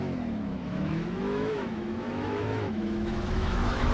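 Car engine revving, its pitch climbing and falling several times as it runs up and eases off, and getting louder near the end.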